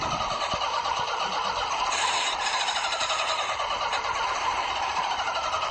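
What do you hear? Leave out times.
A small engine running with a rapid, rattly beat under heavy rushing noise.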